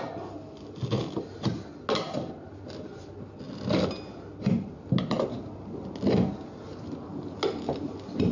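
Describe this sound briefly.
Steel tyre levers clinking and scraping against a spoked motorcycle wheel rim as the tyre bead is prised off in small bites.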